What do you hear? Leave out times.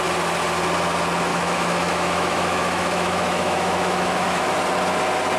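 Cabin noise of a Mercedes-Benz intercity bus cruising on a highway: a steady engine drone with road and wind noise and a faint hum that drifts slowly in pitch.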